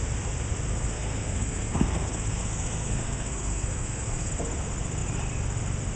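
Steady high-pitched trilling of crickets or similar insects in the surrounding woods, with a single light knock about two seconds in.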